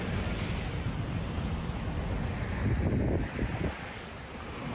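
Wind buffeting the phone's microphone: a continuous rushing rumble with no speech, easing a little near the end.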